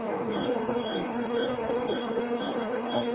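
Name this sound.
medical laser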